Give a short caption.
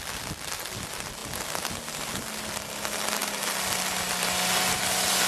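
A steady crackling hiss throughout.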